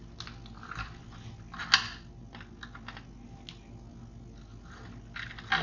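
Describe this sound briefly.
Small clicks and rustles of a wrist strap being threaded and looped through the base of a plastic light-stick handle.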